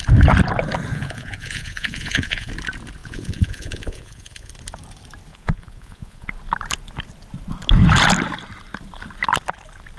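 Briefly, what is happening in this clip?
Underwater.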